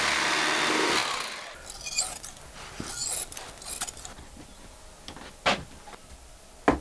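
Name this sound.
motor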